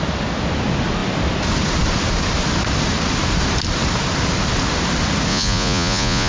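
Dry sticks snapped by hand for kindling: four sharp cracks in the second half, two of them loud, over a steady rushing background noise.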